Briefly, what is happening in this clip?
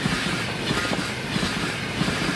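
A train passing at speed on the East Coast Main Line: continuous rushing wheel-on-rail noise with rapid clicking.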